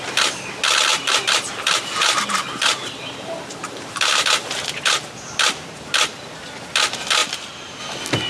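Camera shutters clicking irregularly, roughly one to two a second, some fired in quick runs of several frames.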